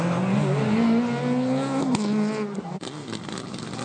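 Škoda Fabia rally car's engine accelerating hard, its pitch climbing, with a sharp crack at a gearchange about two seconds in. After a break near three seconds, a second rally car's engine comes in, its pitch rising and falling.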